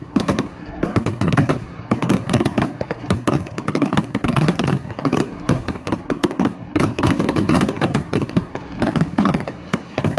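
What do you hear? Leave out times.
Aerial fireworks display: a rapid, continuous run of shell bursts and bangs.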